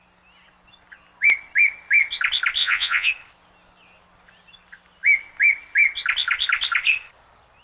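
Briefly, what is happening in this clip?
A bird singing.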